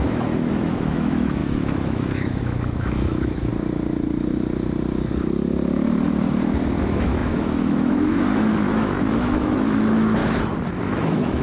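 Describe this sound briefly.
Motocross dirt bike engine heard from on the bike, revving up hard and dropping off again and again as the rider accelerates and backs off around the track.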